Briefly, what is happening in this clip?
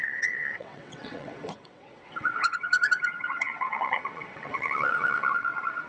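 Recorded red panda calls, high chirping, twittering whistles, played through the small speaker of an exhibit panel. They come in runs of chirps.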